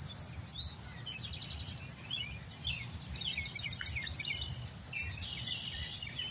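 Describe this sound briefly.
Songbirds chirping and singing in short scattered phrases over a steady high-pitched insect drone and a rapid, even insect pulse, with a low rumble underneath.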